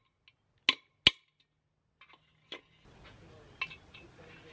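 Hammer blows on the rivets of a rusty metal helmet: three sharp ringing strikes in the first second and a half, then a couple of lighter knocks and handling as a loosened rivet is worked out of the shell.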